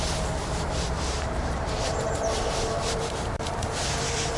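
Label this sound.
metal detector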